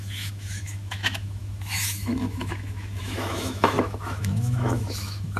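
Glossy photobook paper being handled: a page turned and a large folded photo sheet lifted and flipped, rustling and crinkling in several irregular bursts with small clicks, over a faint steady low hum.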